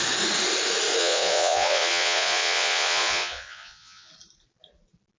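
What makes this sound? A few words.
water tap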